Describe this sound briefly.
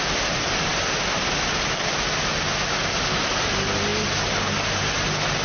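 Heavy rain pouring steadily, a dense even hiss of downpour on leaves and ground.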